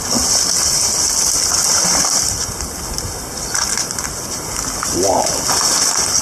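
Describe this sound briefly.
Dry twigs and leaf litter crackling and snapping in scattered light clicks as a dead branch is picked up from the ground and handled.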